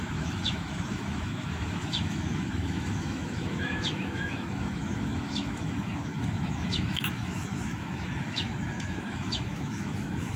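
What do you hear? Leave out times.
Outdoor ambience.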